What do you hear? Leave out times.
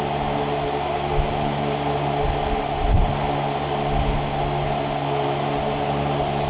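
Steady machine hum with several held tones over a light hiss.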